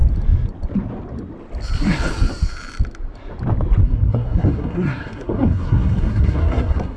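Wind rumbling on the microphone over the sound of a small boat on the water, with a short high hiss about two seconds in.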